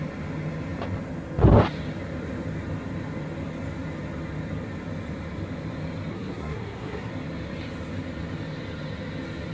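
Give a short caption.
Steady low background rumble.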